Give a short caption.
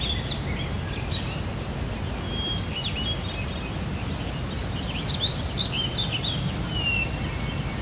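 Outdoor ambience: small birds chirping and singing on and off, over a steady low background rumble.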